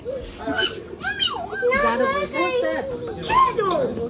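Young children's voices, talking and calling out in high voices that swoop up and down in pitch.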